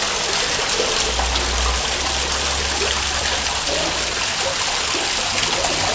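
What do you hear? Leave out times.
Garden water wall: water falling in many thin streams down a stacked-stone face and splashing steadily into a small pond.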